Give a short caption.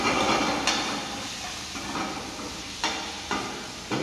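Minced lamb sizzling as it fries in a stainless steel pan, stirred with a metal ladle that clicks and scrapes against the pan.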